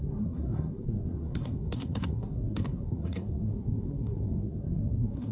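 Typing on a computer keyboard: a quick run of key clicks about a second in and another short run near the end, over a steady low hum.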